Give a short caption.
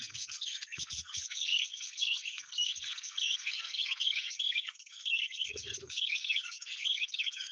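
Budgerigars chirping and chattering without a break, a dense mass of high, quick calls, with a few dull knocks scattered through.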